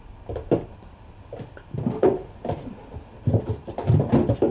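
Irregular dull thumps and light knocks of kittens and a person moving about a small room, with a quick run of thumps near the end.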